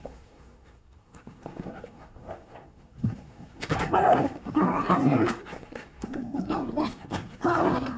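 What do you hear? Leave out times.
Dogs barking in repeated runs of short barks.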